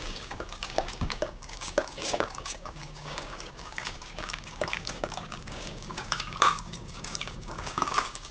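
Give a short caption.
German Shepherd mix eating a raw monkfish: wet chewing, licking and smacking, with many short sharp clicks of teeth on the fish and a few brief squeaks.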